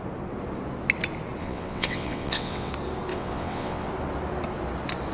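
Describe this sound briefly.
A few light clinks and taps of small metal cruets against a metal chalice and the altar top as the offertory vessels are handled, one clink leaving a brief ringing tone, over a steady low room hiss.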